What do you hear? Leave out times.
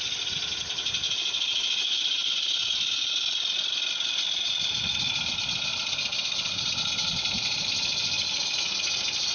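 Garden-scale model train running along the track: a steady high hiss and whirr.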